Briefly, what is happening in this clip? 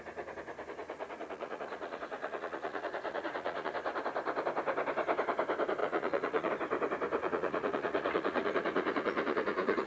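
LMS Ivatt Class 2MT 2-6-2 tank steam locomotive approaching under steam, its fast exhaust beats growing steadily louder as it nears.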